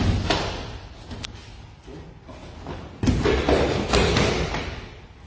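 Kyokushin karate strikes and kicks landing on the body and guarding arms, with bare feet stepping on the mats: several dull thuds, bunched just after the start and again from about two and a half seconds in.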